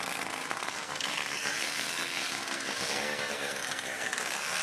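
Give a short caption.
Several vintage two-stroke snowmobile engines running at once, revving up and down as the sleds accelerate and slow, their rising and falling pitches overlapping.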